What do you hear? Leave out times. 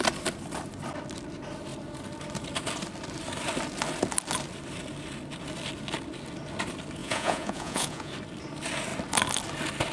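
Hands crumbling and squeezing charcoal slabs in water: wet, squelching crushing with a dense, irregular crackle of small clicks as pieces break apart.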